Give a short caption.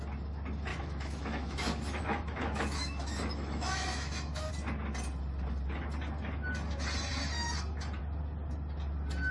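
Caterpillar 320BL excavator's six-cylinder diesel engine running steadily under hydraulic load as the boom and bucket are worked, with scattered clanks and short high squeaks from the moving linkage.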